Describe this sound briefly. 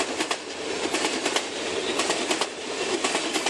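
Amtrak passenger train passing close.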